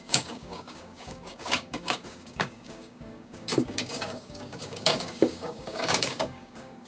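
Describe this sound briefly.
A Japanese nata hatchet knocking the inner nodes off split bamboo strips: a series of sharp, irregular knocks of the blade on the bamboo, some in quick clusters.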